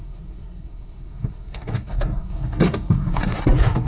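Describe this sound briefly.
Hyundai Terracan 3.5 V6 idling steadily, heard from inside the cabin.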